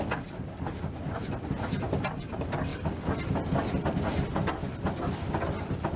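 Large vintage stationary engines running, among them a Ruston with its heavy flywheels turning: an uneven clatter of sharp knocks over a low, steady hum.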